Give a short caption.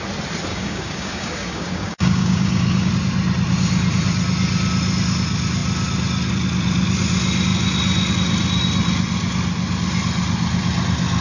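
Freight train of tank cars rolling past with a steady rumble of wheels on rail.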